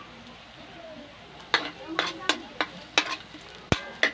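Metal spatula scraping and knocking against a metal wok, about three strokes a second from about two seconds in, as minced garlic sautés in a little oil with a faint sizzle.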